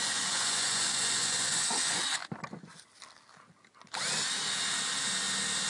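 Cordless drill with a 5.5 mm bit boring holes through a drawer front: two steady runs of about two and a half seconds each, with a pause of about a second and a half between them.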